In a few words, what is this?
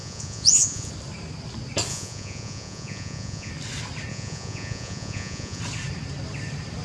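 animal call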